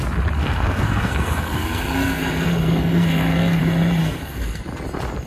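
A Chevy K5 Blazer's engine revving hard under load as the truck plows through deep snow. The engine holds a steady high note in the middle, then eases off near the end.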